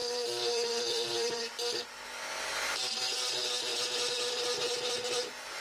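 Dremel rotary tool with a burr bit running at speed, grinding down the surface of a 3D-printed plastic model with a steady high whine. The sound dips briefly about one and a half seconds in and again near the end as the tool's load changes.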